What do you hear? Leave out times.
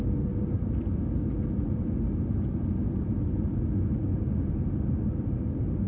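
Steady low rumble of engine and airflow noise inside the cabin of an Airbus A321neo airliner on approach to landing, with a faint steady hum that fades out and back in.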